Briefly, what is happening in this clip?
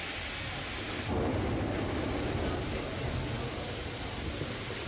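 Heavy rain falling steadily.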